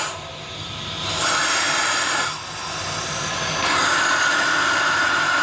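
Air hissing into the Harvest Right freeze dryer's vacuum chamber through its hose as the vacuum is released. The hiss drops and swells twice, holding steady from about four seconds in, as kinks that had been blocking the air are worked out of the hose.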